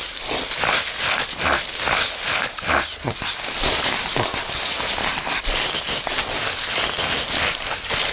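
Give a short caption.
Dry leaves rustling and crunching in short, irregular bursts, like small animals scurrying through leaf litter.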